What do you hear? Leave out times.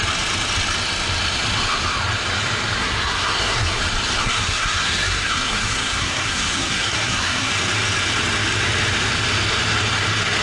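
Rental kart engine running hard under racing load, heard from on board.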